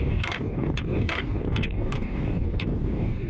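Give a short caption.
Loud rushing, buffeting noise picked up by the onboard camera of the Stiga suborbital sounding rocket in flight.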